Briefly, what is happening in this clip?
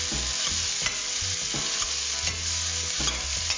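Sliced carrots, capsicum, onion and mushrooms sizzling in oil in a stainless steel kadai, stirred and tossed with a metal ladle that clicks and scrapes against the pan.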